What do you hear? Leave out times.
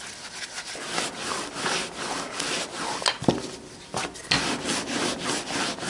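Hands handling floured paratha dough on a countertop with soft taps and pats.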